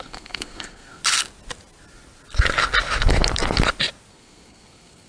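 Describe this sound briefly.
Bursts of scraping, crunching handling noise as sand and clothing rub against the camera, in three groups with near silence between them.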